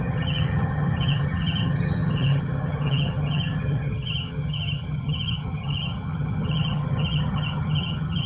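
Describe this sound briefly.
Night insects chirping: a cricket-like insect repeats short chirps at a steady, even pace, while another insect gives short groups of higher chirps now and then.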